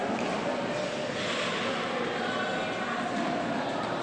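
Steady background hubbub of an indoor ice rink, with faint distant voices.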